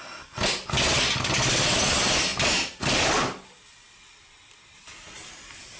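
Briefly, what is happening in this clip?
Air impact wrench hammering a 24 mm water-hose fitting loose from an engine block.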